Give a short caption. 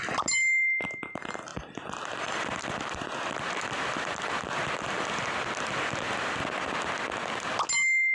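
Heavy rain pattering steadily.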